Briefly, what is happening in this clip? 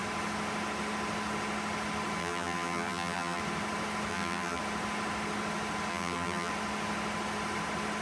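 Gardner 6LXB six-cylinder diesel engine running a generator set at a steady constant speed, with an even hum and a higher steady whine.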